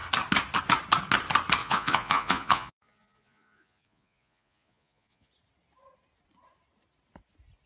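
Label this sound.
horse hooves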